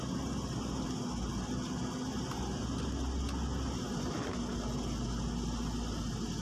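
Steady hum of a car driving on a wet road, heard from inside the cabin: engine drone and tyre noise, with a few faint ticks.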